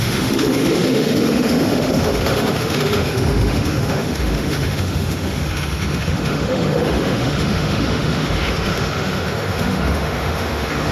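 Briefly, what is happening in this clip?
Model train locomotive and freight cars rolling along the layout track.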